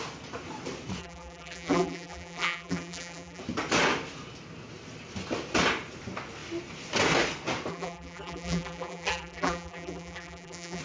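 Hinged screen-printing frames on manual print tables knocking down and being lifted, a sharp knock every one and a half to two seconds with lighter clatter in between.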